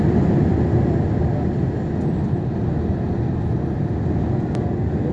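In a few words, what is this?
airliner cabin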